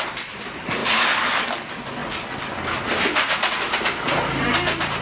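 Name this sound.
sheep feeding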